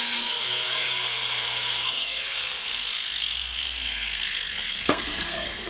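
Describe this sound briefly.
Angle grinder grinding a welded patch on a steel boat hull.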